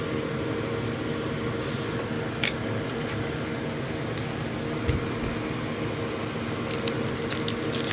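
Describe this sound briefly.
A trading-card pack's wrapper being torn open and crinkled by hand, with cards sliding against each other.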